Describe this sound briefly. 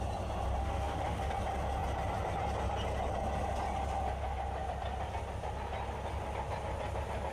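Shantui crawler bulldozer's diesel engine running under load as it pushes sand, with the clatter of its steel tracks.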